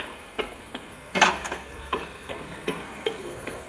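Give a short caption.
Champagne bottling line machinery running.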